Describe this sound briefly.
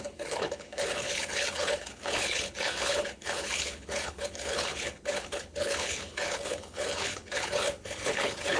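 Cement All and water being stirred with a stick in a plastic cup: a steady run of quick scraping strokes against the cup, over a faint steady hum.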